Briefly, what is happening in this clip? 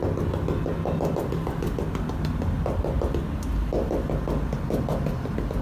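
Quick, irregular soft taps of a round-headed paint dauber dabbing acrylic paint onto canvas.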